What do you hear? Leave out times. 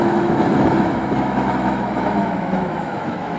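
Heavy diesel engines working: the wheel loader's engine revs up and down in pitch as it lifts a bucket of manure, with the Zetor Crystal 10145 Turbo tractor running alongside.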